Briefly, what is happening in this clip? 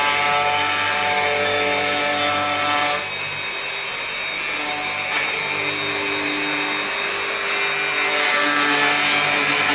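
Electric hand planer running under load as it shaves wooden boards.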